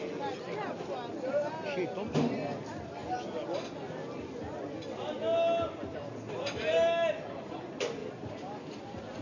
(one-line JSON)
{"title": "Bruxelles, Belgium - Sainte-Catherine district", "date": "2018-08-25 14:50:00", "description": "The very lively area of the Sainte-Catherine district in Brussels. In first, gypsies playing accordion near the restaurant terraces. After, the Nordzee / Mer du Nord restaurant, where a lot of people eat mussels and white wine. There's so much people that the salespersons shout and call the clients. This day everybody is happy here !", "latitude": "50.85", "longitude": "4.35", "altitude": "18", "timezone": "GMT+1"}